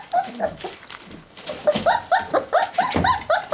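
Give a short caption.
Young puppies whining and squealing.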